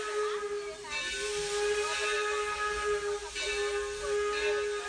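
Torch Lake steam locomotive's whistle blowing one long steady blast, dipping briefly twice, over the hiss of escaping steam.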